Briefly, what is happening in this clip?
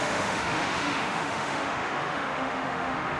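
Steady rushing jet-engine noise from a Singapore Airlines Airbus A380's four Rolls-Royce Trent 900 turbofans as it rolls along the runway.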